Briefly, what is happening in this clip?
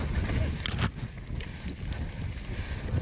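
Wind noise on the camera microphone over the low rumble and rattle of a mountain bike rolling fast downhill on a dirt trail.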